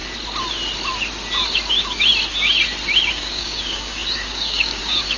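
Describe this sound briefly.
Night chorus of small animals chirping.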